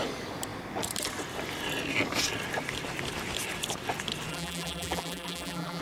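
Soft clicks and rustling of a fishing rod and reel being handled, with a sharper click about half a second in.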